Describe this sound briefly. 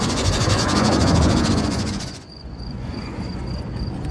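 Cricket chirping in a fast, even pulse, under scattered clicks and knocks of a screwdriver handled against a removed cylinder head.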